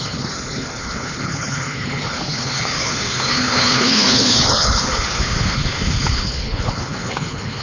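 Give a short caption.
K3 E99 toy quadcopter drone flying.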